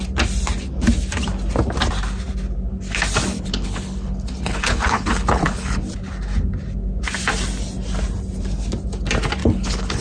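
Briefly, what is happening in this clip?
Sheets of printed paper being handled on a desk: rustling, crinkling and many light taps and clicks as the pages are lifted, turned and smoothed flat, over a faint steady hum.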